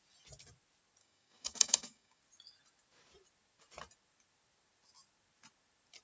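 Scattered keystrokes on a computer keyboard, a few irregular taps and short clusters with gaps between them, the loudest cluster about one and a half seconds in.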